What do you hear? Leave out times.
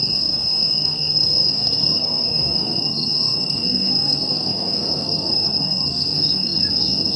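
Crickets chirping in a steady night chorus.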